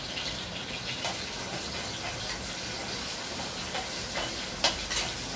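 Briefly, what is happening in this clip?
Green chillies (with cumin seeds just added) sizzling in hot oil in a kadai, a steady hiss.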